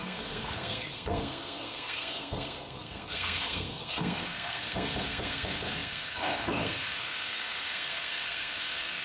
Soundscapes > Indoors
You can hear someone running a bath, that is, filling a bathtub with water. Microphones were placed in the hallway outside the bathroom to capture more ambient sound, and only one microphone was placed directly in the bathroom. This is the Single Track from the Mic that was outside the Bathroom in the floor, to generate more "Room-Tone". However there are the other single tracks and a Mixed-Version although available.